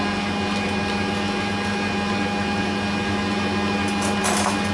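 Electric stand mixer running at a steady speed, creaming butter, sugar and egg yolks into a cake batter: a constant, even motor hum. A few short scratchy sounds near the end.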